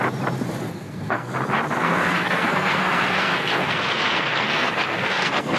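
Heavy wind buffeting on the microphone over the steady drone of an off-road vehicle's engine, heard while riding aboard it on the sand dunes. The wind noise grows fuller and steadier about a second in.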